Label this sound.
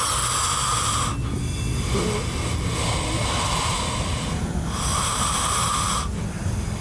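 breathing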